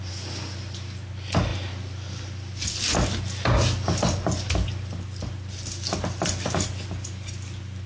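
A cleaver cutting through raw chicken legs on a wooden chopping board: a few sharp knocks of the blade striking the board, the loudest a little under four seconds in, among softer handling and cutting sounds.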